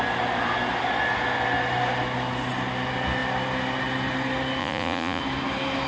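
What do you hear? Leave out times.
Running sound of a JR East E231 series 1000-number EMU with renewed traction equipment. The motor and inverter whine rises slowly in pitch as the train gathers speed, over a steady low rumble of wheels on rail.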